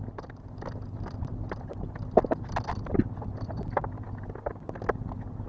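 Irregular scratching and clicking of a small hand scraper working rust out of the seam of a steel pickup tailgate, with a few sharper scrapes in the middle, over a steady low hum.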